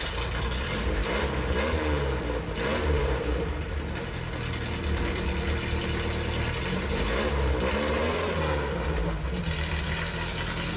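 Air-cooled VW Beetle flat-four engine on a home-built ATV, running and revving up and down several times as the machine pulls away and drives off under power.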